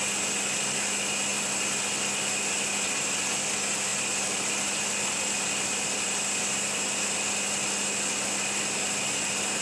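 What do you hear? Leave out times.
FMB Omega semi-automatic hydraulic band saw running, its blade cutting through solid bar stock: a steady hum with a high whine that holds unchanged throughout.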